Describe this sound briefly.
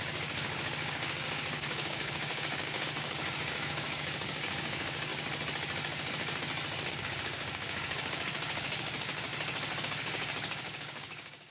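Large band sawmill running and cutting through a big teak slab: a loud, steady whir with a low hum underneath.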